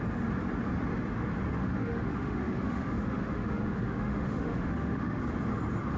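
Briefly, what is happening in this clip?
Steady, loud running noise of a Class 345 Elizabeth line train moving through a tunnel, heard inside the carriage by the doors: a continuous rumble of wheels on rail with a few faint ticks.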